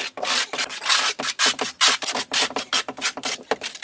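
Trowel scraping thinset into the waffle pattern of a shower pan in a quick series of short strokes, about three a second.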